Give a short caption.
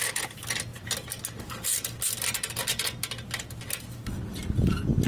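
Irregular metallic clicks and clinks of a hand tool working the clamp on a turbo downpipe loose.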